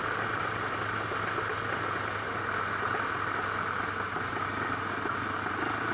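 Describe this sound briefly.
Mash Cafe Racer 250's single-cylinder engine running under way, heard from on board. Its pitch rises and falls several times as the throttle is opened and eased off.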